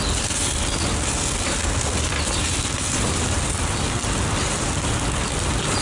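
Chicken wings sizzling in a wire grill basket over a charcoal grill, with steady crackling and a few sharp pops, the loudest near the end.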